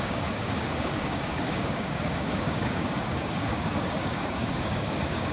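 Whitewater of a mountain creek rushing over rocks in a cascade: a steady, loud rush of water.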